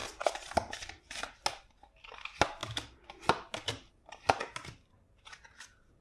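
A tarot deck being handled and dealt by hand onto a table: an irregular run of crisp card snaps and slaps, with a short sliding rustle a little past the middle.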